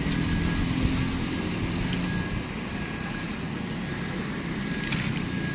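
Low hum of a motor engine that fades about two and a half seconds in, over steady outdoor background noise with a few faint clicks.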